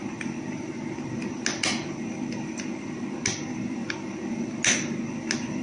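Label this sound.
pliers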